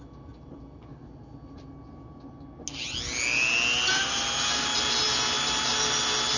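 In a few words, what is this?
rotary tool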